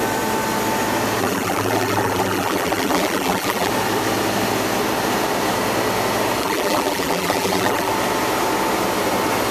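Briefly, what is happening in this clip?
Refrigeration condensing unit running steadily on its first run after a compressor replacement: a replacement two-speed Bristol compressor with the condenser fan blowing. It gives an even rush of air over a low hum.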